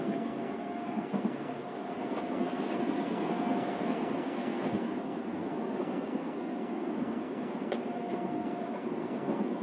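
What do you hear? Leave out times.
Onboard running sound of a Fukuoka City Subway 1000 series train, rebuilt from chopper control to a VVVF inverter: a steady rumble of wheels on rail with a thin steady whine.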